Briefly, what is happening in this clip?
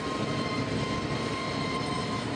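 Freight train of tank cars rolling past, the wheels rumbling on the rails with a steady high-pitched squeal.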